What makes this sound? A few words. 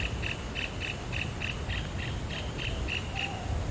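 animal call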